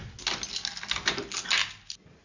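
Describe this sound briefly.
A door being handled.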